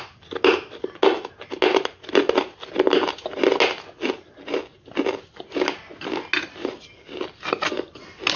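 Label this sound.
chewing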